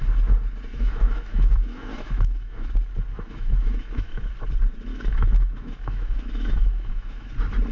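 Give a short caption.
Hard enduro dirt bike engine revving up and down unevenly as the bike is ridden slowly over rocks, with clattering from the bike over stones.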